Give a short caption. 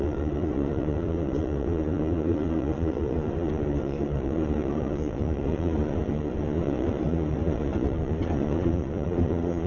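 New York City subway train running at speed on the express track, heard from inside the front car: a steady, continuous noise of wheels on the rails and the car in motion.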